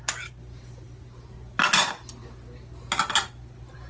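Spoon clinking and scraping against a cup while the last of the yogurt is knocked out into a cooking pot. There are a handful of sharp clicks, and the loudest is a heavier knock about two seconds in.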